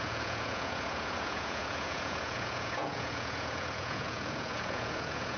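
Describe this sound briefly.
Classic farm tractor engines, a Minneapolis-Moline among them, running steadily at low revs.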